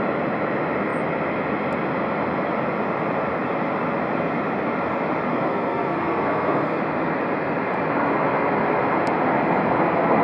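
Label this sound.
jet airliner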